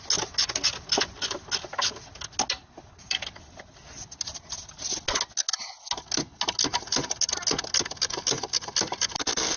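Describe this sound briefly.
A hand ratchet clicking in bursts, with clinks of sockets and metal tools, as the accessory drive belts of a Toyota 3MZ-FE V6 are loosened.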